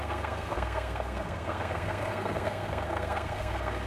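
Hot oil bubbling and crackling steadily in an electric deep-fat fryer as a basket of fried chicken is lifted from it, with a low steady hum underneath.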